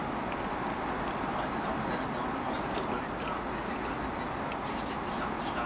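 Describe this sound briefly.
Steady cabin noise inside an Airbus A330-300 airliner, with a few faint clicks and rustles as a zippered fabric pouch is handled and opened.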